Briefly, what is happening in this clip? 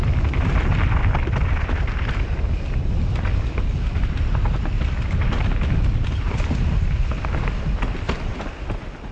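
Wind buffeting a GoPro's microphone as a mountain bike rolls down a gravel and dirt trail, a heavy steady rumble. Over it come the crunch of the tyres on loose ground and frequent short clicks and rattles from the bike over bumps.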